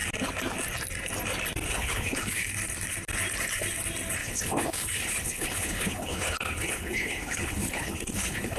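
Eating sounds: chewing and wet mouth sounds, fingers tearing a fried puri (luchi) and scooping curry off a plate, made up of many small crackles and clicks. One louder sharp click about four and a half seconds in.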